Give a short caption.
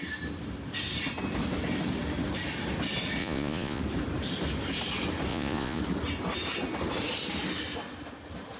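Freight train tank cars rolling past close by: a heavy steel-wheel rumble on the rails with repeated high squeals from the wheels.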